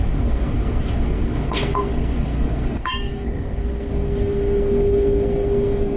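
A few faint clinks, then a sharp strike about three seconds in that rings on as one long, steady tone over a low hum.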